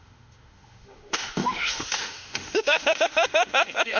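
A sudden crash about a second in as a man goes over backwards onto a patio, followed by shouts and loud laughter in quick bursts, about four a second.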